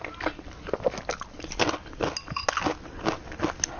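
Close-up mouth sounds of a person chewing a mouthful of rice and stir-fried vegetables, with many short, irregular wet clicks and smacks.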